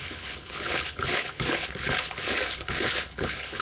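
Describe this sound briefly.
Hands kneading, squeezing and pressing slime: dense, rapid crackling and popping.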